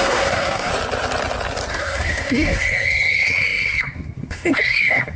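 Dry feed hissing as it pours into a plastic bucket, then a horse whinnying: one long high call held for over a second, then a shorter call about four and a half seconds in.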